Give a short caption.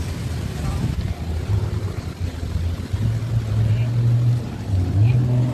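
Instant noodles and vegetables being stir-fried in a steel wok: a metal spatula scrapes and clanks against the wok again and again over a continuous sizzle, with a steady low rumble underneath.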